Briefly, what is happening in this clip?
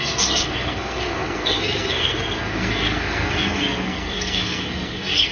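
A flock of caged budgerigars chirping and chattering.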